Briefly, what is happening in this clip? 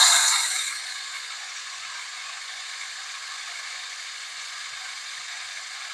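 Ryobi electric rotary polisher with a lambswool pad switched on and run free.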